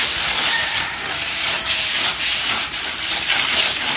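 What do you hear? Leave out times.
Hand float rubbing over fresh sand-cement plaster in repeated strokes, a continuous rough scraping as the render is floated smooth.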